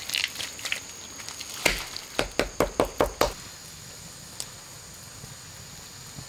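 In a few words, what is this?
chopping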